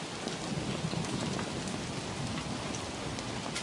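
Heavy rain mixed with small hail falling on foliage and a stone path: a steady hiss with scattered sharp ticks.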